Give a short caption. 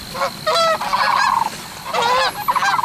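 A flock of Canada geese flying overhead, honking continuously with many overlapping calls.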